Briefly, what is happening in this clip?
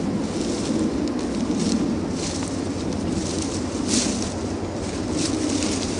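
Footsteps and rustling through leaves and brush outdoors: irregular short crunches and crackles over a steady low background hiss.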